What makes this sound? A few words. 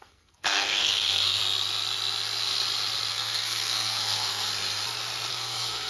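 angle grinder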